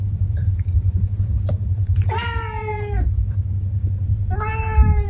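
Domestic cat meowing twice, two drawn-out calls a little under a second each, about two seconds apart, each dipping in pitch at the end: a cat calling to be fed while waiting for breakfast. A steady low hum lies underneath.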